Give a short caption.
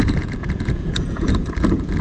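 Steady wind rush on the microphone and tyre rumble from a rider rolling along an asphalt bike lane, with small rattles and knocks throughout.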